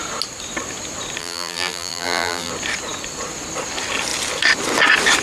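Steady high-pitched insect drone in the woods, with one sharp click about half a second in and a run of crackling rustles in dry leaves and brush near the end.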